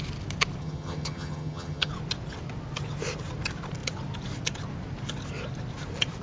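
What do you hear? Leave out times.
Person biting and chewing crisp unripe green banana dipped in chili salt.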